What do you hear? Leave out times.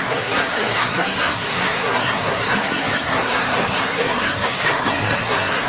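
52-inch LeBlond engine lathe running under power, its large faceplate chuck spinning. It makes a steady clattering mechanical rattle over a low hum.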